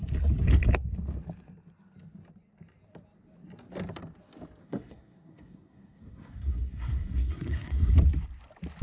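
A smallmouth bass being fought and swung up beside a kayak: scattered splashes, knocks and clicks of tackle. A low wind rumble on the microphone fills the first second or so and comes back near the end.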